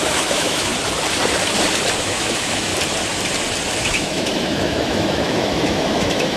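Steady rush of splashing water from a pond aerator's spray, with a hooked grouper thrashing at the surface by the landing net.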